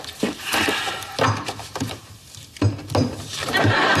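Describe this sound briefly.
Glossy photo prints rustling and being tapped down on a dressing table, with a few sharp knocks.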